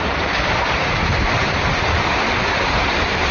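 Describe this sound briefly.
Heavy monsoon rain pouring onto a flooded street: a steady rushing hiss of rain and water, with scattered low rumbles.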